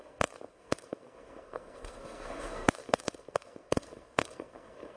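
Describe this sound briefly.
Fireworks crackling overhead.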